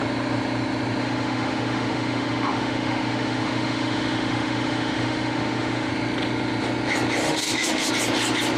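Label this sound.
rubbing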